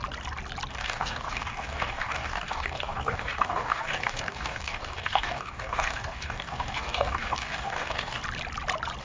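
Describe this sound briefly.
Mountain stream splashing and trickling down a small rocky cascade into a pool: a steady rush with constant fine bubbling and splashing.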